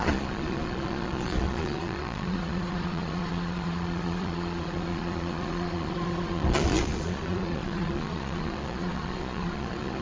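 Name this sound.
garbage truck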